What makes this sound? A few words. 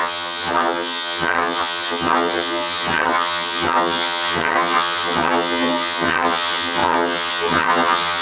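trip hammer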